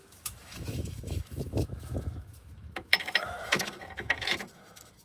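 Irregular metallic clicks and knocks from hand tools and parts being worked at the rear upper suspension arm and its newly fitted bush.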